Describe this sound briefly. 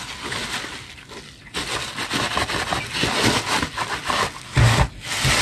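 Plastic bubble wrap crinkling as hands pull it off a toy remote-control car.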